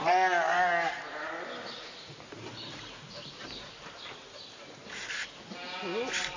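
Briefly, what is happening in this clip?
Sheep bleating again and again.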